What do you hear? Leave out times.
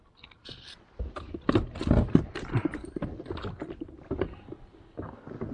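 Irregular knocks, clicks and scrapes of fishing tackle being handled in an inflatable boat.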